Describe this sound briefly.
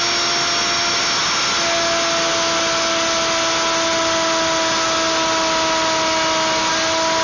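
CNC router spindle running at high speed and cutting through wood: a loud, steady whine over the hiss of the bit chewing the stock.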